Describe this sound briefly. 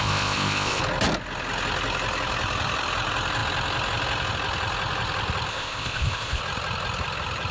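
Ford 7.3 L Power Stroke turbo-diesel V8 idling steadily.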